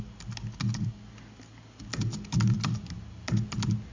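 Typing on a computer keyboard: short runs of keystrokes with brief pauses between them.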